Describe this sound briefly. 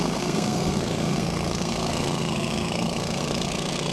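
1956 Riptide Fisherman two-stroke outboard motor running steadily with its propeller in a test barrel of water.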